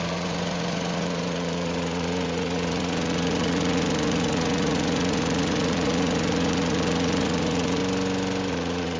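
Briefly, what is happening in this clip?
Sears Craftsman 21-inch mower's 6.5 HP Briggs and Stratton single-cylinder engine running steadily at an even speed.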